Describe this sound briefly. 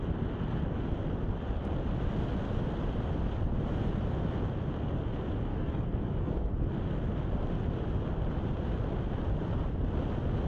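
Wind rushing over the onboard camera of an RC plane in flight: a loud, steady rush of air noise.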